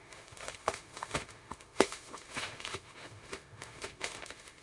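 Toy packaging crinkling and crackling as it is worked open by hand, with scattered clicks and one sharper snap about two seconds in.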